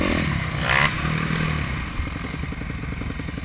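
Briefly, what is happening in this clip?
Suzuki RM-Z250 four-stroke single-cylinder dirt bike engine running under way, revs rising and falling.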